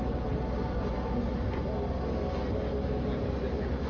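A vehicle engine idling with a steady, deep rumble.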